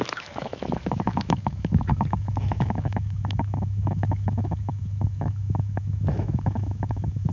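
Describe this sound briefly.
Garden pond waterfall splashing.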